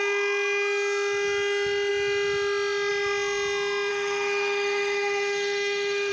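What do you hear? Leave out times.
Fire engine siren in a fast up-and-down yelp as the aerial ladder truck approaches and passes.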